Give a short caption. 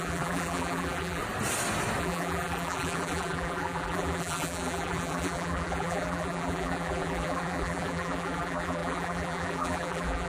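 Prima auto duct line 5, an automatic HVAC rectangular-duct production line, running: a loud, steady machine din of sheet metal being fed and formed. Several short hiss-like bursts come in the first two-thirds.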